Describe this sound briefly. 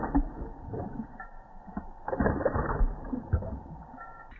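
A dog lapping water from a metal bowl: irregular slaps and splashes in bunches, dull and muffled.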